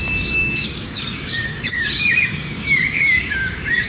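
Birds chirping: a quick run of short, high-pitched chirps and whistles. A thin steady whistle is heard in the first second, and lower chirps join from about two seconds in.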